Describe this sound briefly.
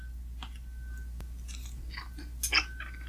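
Close-miked chewing of soup dumplings (xiaolongbao), with scattered wet mouth clicks and smacks over a low steady hum.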